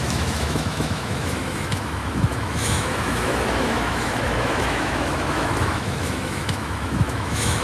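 Road traffic: cars driving past close by, a steady noise of tyres and engines that swells as each one passes.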